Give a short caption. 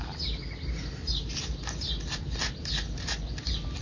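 A puppy lapping milk from a plastic bowl with ice in it, giving a run of short wet licks and clicks. Small birds chirp over and over.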